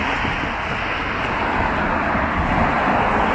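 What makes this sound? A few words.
car traffic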